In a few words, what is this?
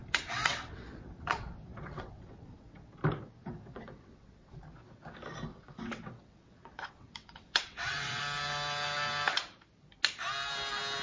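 toy motor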